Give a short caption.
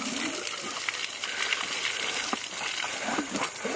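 Water splashing and trickling as a bucket of water is poured into a well's hand pump to prime it.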